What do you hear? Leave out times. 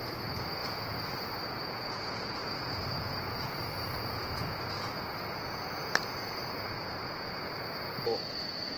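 Rainforest insects droning without a break in a high, even tone.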